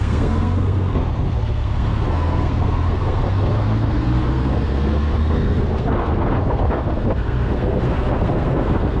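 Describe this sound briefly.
A moving vehicle heard from on board: a steady low rumble of engine and road noise.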